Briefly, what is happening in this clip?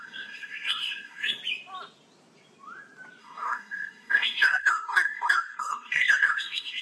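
A caged songbird singing: phrases of loud whistled and chirping notes that glide up and down, coming in bursts with short pauses between them.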